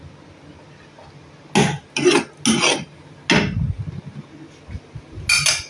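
Steel ladle scraping against a steel kadhai, metal rubbing on metal, in a handful of short rasping strokes starting about one and a half seconds in, with two more near the end.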